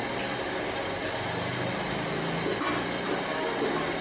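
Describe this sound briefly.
Steady low rumble.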